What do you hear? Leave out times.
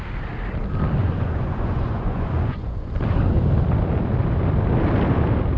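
Airflow rushing and buffeting over the camera microphone of a paraglider in flight.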